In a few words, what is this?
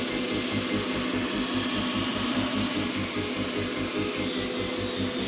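belt sander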